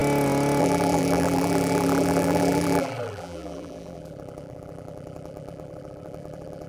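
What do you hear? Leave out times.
Mitsubishi TL261 brush cutter's 26cc two-stroke engine revved up and held at full throttle, with two brief dips.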